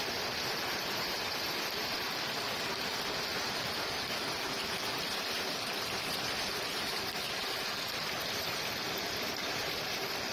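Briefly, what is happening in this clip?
Steady rain falling: an even hiss that holds at one strength throughout.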